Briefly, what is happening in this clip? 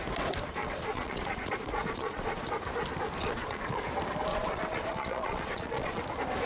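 A German shepherd dog panting, faint and quick.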